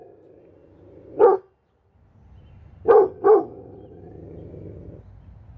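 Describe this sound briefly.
Six-month-old Rottweiler puppy barking.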